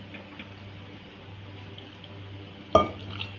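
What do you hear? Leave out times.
Wet gram-flour and onion pakoda batter being mixed by hand in a steel bowl.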